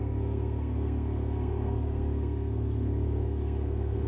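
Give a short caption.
Suzuki 2.5 hp four-stroke outboard running steadily at about half throttle, driving a kayak along at a little over five knots.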